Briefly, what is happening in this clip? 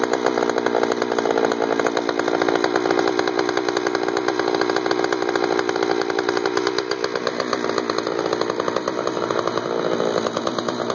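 Jonsered 2091 93 cc two-stroke chainsaw held at full throttle, ripping a pine cant lengthwise in a chainsaw mini mill with low-profile rip chain, running steadily under load.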